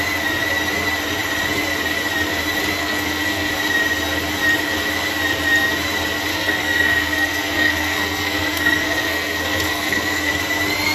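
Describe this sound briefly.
Bosch Optimum stand mixer running with a steady high whine over a lower hum as its dough hook kneads whole-wheat bread dough.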